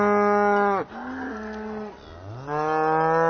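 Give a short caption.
A herd of cattle mooing over and over, several long drawn-out moos and some shorter ones, one cow answering another with brief pauses between.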